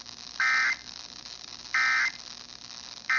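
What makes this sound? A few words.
EAS tones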